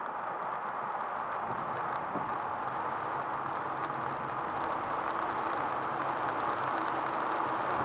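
Heavy rain drumming steadily on a moving car's roof and windshield, heard from inside the car, over the low hum of the engine and tyres on the wet road, growing a little louder toward the end.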